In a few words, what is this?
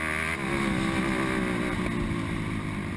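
ATV engine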